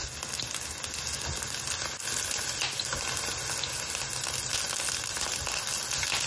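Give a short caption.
Strips of eggplant frying in hot vegetable oil in a pan.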